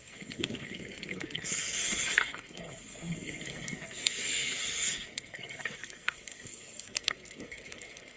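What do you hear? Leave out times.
Scuba diver breathing through a regulator underwater: a hiss on each inhale.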